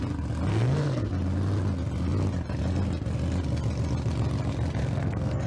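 Car engine running at idle, loud, with one rev about a second in that rises and falls in pitch.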